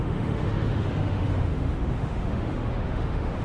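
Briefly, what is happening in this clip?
Busy street traffic.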